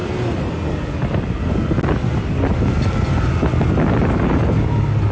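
Can-Am side-by-side UTV engine running as it drives across a field, with heavy wind buffeting the microphone. A steady low engine drone settles in near the end.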